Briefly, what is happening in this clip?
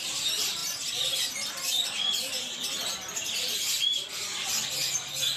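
Dense, continuous chatter of many caged budgerigars and other small parrots, countless short chirps and squeaks overlapping, with an occasional clearer whistled note.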